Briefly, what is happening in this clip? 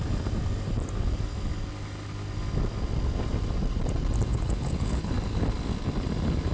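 Motorcycle engine running under light throttle as it pulls uphill, under heavy wind rush on the microphone.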